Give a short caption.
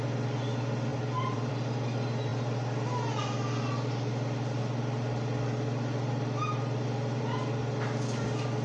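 A steady, unbroken low mechanical hum, like a motor or fan running, with a few faint short high calls now and then.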